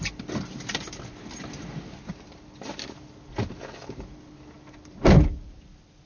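A person climbing out of a vehicle's driver's seat: scattered clicks and rustling, then the driver's door shut with a heavy thump about five seconds in.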